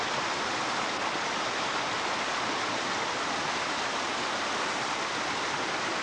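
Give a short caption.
Fast white water rushing over rocks in a stream: a loud, steady rush.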